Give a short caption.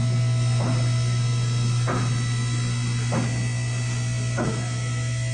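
Two-post car lift's electric hydraulic pump motor switching on and running with a steady hum.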